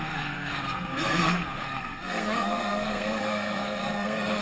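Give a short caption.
Motocross dirt bike engines heard from a bike-mounted camera.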